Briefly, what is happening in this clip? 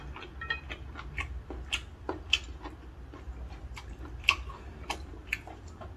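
Someone eating rosé maratang noodles: several short, loud slurps of noodles and broth, with quiet chewing and small clicks between them.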